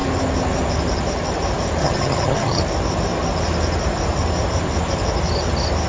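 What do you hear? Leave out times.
Insects chirring steadily in a continuous high-pitched trill.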